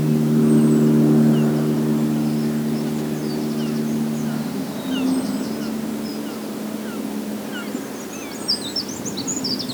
Weston Dairy Campsite, Worth Matravers, Swanage, UK - Early Sunday morning in a Dorset Field
Campsite at 5.17am on a Sunday. Everyone is asleep. There's some traffic/farm noises coming from somewhere but I can't work out where.
Tascam DR40, built-in mics, lo-pass on.
Levels were up quite high so a bit of noise has been introduced.